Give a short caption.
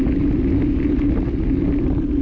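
Steady wind buffeting and tyre rumble picked up by an action camera mounted on a mountain bike riding a dirt track.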